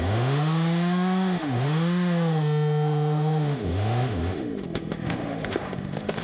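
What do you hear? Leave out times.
GZ4350 two-stroke petrol chainsaw cutting into a tree trunk, its engine revving up and sagging again and again as the chain bites.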